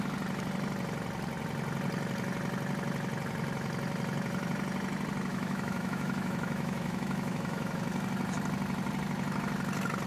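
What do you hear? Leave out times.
Boat motor running steadily, an even low hum that holds the same pitch throughout.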